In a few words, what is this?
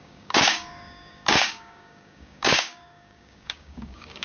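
airsoft rifle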